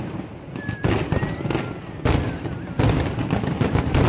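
Aerial fireworks display: shells bursting in rapid clusters of sharp bangs and crackle, with a short lull in the middle and the densest run of bangs in the last second and a half.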